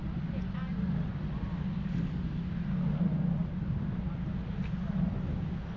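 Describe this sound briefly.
A river tour boat's engine runs steadily as a continuous low drone, with wind buffeting the microphone on the open deck.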